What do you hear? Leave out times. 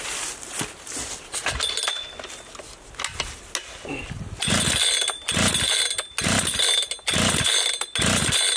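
Husqvarna 3120 XP two-stroke chainsaw being pull-started.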